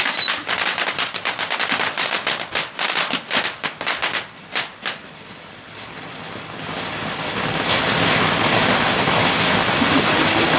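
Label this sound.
firework fountain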